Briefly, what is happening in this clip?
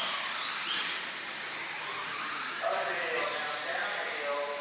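Indistinct voices talking throughout, over a steady high hiss.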